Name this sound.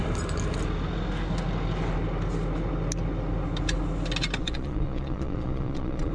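tow truck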